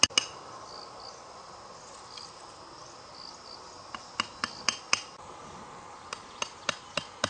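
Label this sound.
hammer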